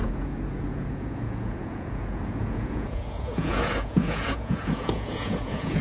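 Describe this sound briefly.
Knocks and clunks from a van's folded rear seat being worked loose and lifted out, over a low steady rumble.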